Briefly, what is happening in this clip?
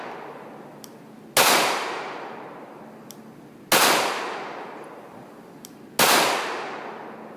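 Glock 17 9mm pistol firing 115-grain Perfecta full metal jacket rounds in slow aimed fire.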